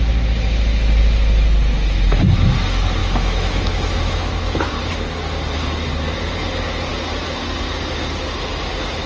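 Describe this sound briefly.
2013 Ford Fusion's 1.6-litre EcoBoost turbo four-cylinder engine running, settling down from a light rev toward a steady idle.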